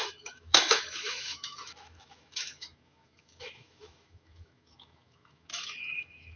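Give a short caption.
Aluminium foil around a steam-roasted leg of mutton crinkling and rustling in short bursts as it is handled and lifted out of a pressure cooker, with a few light clicks.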